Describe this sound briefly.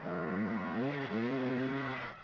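KTM enduro motorcycle ridden off-road, its engine revving up and down over and over as the throttle is worked.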